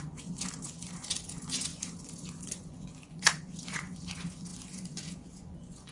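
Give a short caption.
Dry, brittle soap rose curls and baking soda crushed between the fingers: irregular crunching and crackling.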